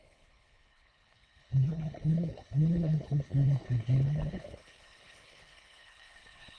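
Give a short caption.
Muffled sounds picked up by a camera held under lake water.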